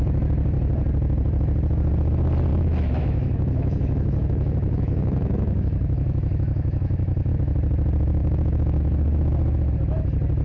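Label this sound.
motorcycle engine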